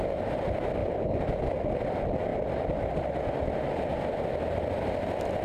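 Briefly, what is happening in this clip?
Onboard sound of a motorcycle cruising: a steady engine note mixed with wind and road noise, holding an even level without revving or gear changes.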